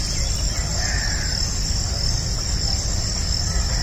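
Steady high-pitched chirring of insects in a continuous chorus, over a low steady rumble.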